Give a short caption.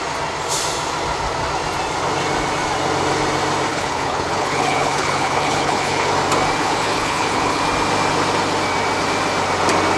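Eight-wheel-drive trial truck's diesel engine running steadily under load as the truck crawls through a steep dip.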